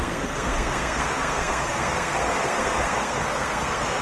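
Steady rushing of water running through a flooded coal mine tunnel.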